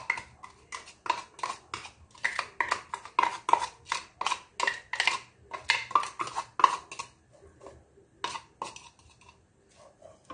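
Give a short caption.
Wooden spoon scraping and tapping against a small clear bowl and the pot, knocking chopped onion and garlic into the pot.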